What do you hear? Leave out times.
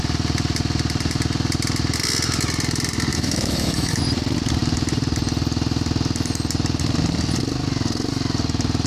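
Quad bike (ATV) engines running steadily while riding a rough dirt trail, with scattered short clicks and rattles.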